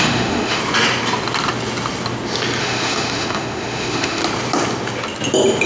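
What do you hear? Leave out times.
Cutlery and plates clinking and scraping, light and scattered.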